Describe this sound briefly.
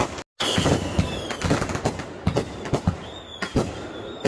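Fireworks display: a dense barrage of bangs and crackling from aerial shells.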